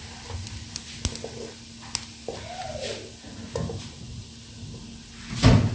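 Cumin seeds sizzling in hot oil in a metal karahi, stirred with a wooden spatula that scrapes and taps the pan, with a few sharp ticks and a louder scrape about five and a half seconds in.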